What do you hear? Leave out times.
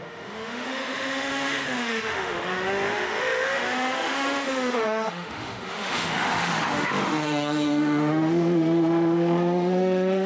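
Rally car engines revving hard past the roadside, pitch climbing and dropping over and over with gear changes and braking into corners, with tyre squeal at times; the sound cuts abruptly between several different cars.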